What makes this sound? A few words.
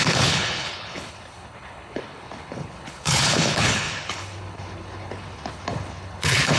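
volleyball hit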